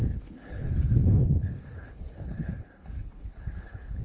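Footsteps on a dry grassy dirt path with low rubbing thuds from a chest-mounted camera microphone as a person walks, loudest about a second in.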